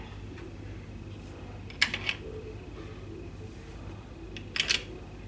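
Short plastic clicks from a zigzag pencil magic toy being handled as pencil pieces are set into its plastic panels: a pair about one and a half seconds in and another cluster near the end.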